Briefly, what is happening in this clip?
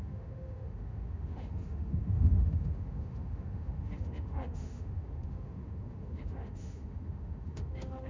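A car driving slowly.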